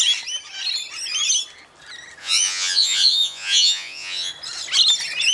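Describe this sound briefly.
A flock of rainbow lorikeets chattering, a dense run of overlapping shrill chirps and squawks with only brief lulls.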